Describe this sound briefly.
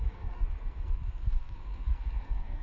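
Heavy wind rumble buffeting the microphone.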